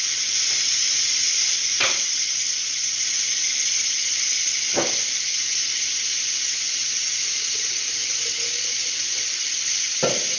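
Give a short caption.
Chile-and-tomato salsa with pork ribs sizzling steadily in a hot pot.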